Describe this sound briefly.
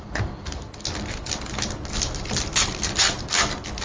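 Trading cards being flipped and slid one past another in the hand.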